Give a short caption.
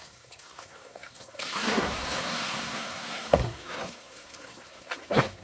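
Water trickling and splashing, with many short irregular splashes and knocks over a steady wash of noise.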